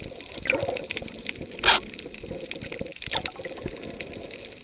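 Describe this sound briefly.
Underwater reef ambience picked up by a submerged camera.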